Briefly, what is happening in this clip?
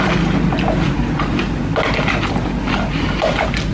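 Eating a crunchy cucumber salad: chewing and a utensil clicking against a plastic container, in small irregular clicks over a faint steady hum.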